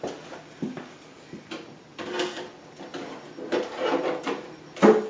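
A plastic RC body shell being set down onto a Traxxas TRX4 crawler chassis and pushed into place: a series of clicks, knocks and clatters, the loudest knock near the end.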